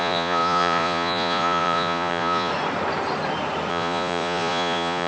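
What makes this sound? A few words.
reversing alarm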